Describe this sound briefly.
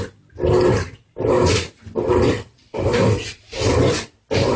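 Electrolux LT08E Turbo Agitação top-loading washing machine agitating a load.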